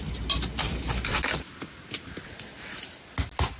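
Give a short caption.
A knife cutting through brownies on a paper liner, with paper crinkling and the blade clicking.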